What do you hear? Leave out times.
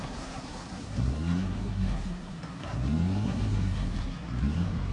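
Ford Mondeo ST220's 3.0-litre V6 running cold and warming up, blipped repeatedly in a series of short rev rises and falls.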